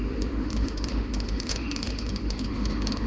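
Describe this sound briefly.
Many small, irregular metallic clicks and ticks from a precision screwdriver turning a tiny screw into a laptop's hinge cover bracket, over a low steady hum.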